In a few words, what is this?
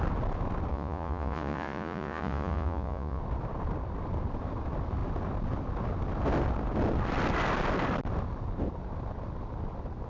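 wind noise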